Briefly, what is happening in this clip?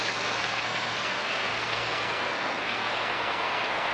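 Steady heavy rain pouring down, an even hiss throughout.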